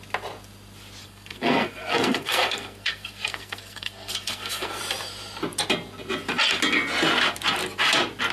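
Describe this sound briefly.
Computer cables being handled and pulled through the back of a PC case.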